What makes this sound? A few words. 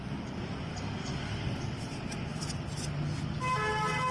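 vehicle horn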